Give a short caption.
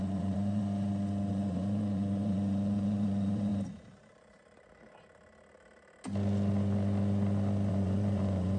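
The wash motor and belt drive of a Twin Spin XPB36-388S twin-tub washing machine run with a loud, steady hum.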